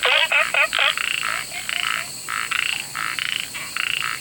桃米巷, 南投縣埔里鎮桃米里 - Frogs chirping
Sound of insects, Frogs chirping
Zoom H2n MS+XY